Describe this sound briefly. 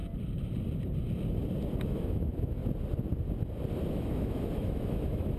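Airflow of a paraglider in flight buffeting the microphone as a heavy, rough low rumble.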